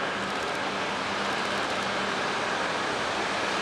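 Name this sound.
train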